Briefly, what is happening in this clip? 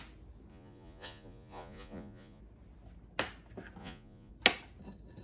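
Kitchenware being handled: four sharp clacks and a few lighter taps as a plastic lid is lifted off a stainless steel mesh strainer and the lid and a small spoon are set down on a stone countertop.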